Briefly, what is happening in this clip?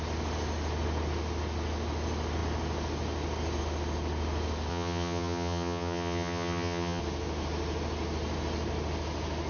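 Band sawmill's machinery running steadily with a deep, unchanging hum.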